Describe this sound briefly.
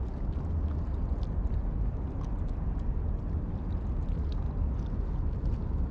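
Wind buffeting the microphone: a steady low rumble with faint short ticks above it.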